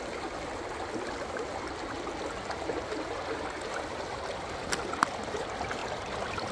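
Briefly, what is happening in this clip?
Shallow river burbling steadily over stones and riffles.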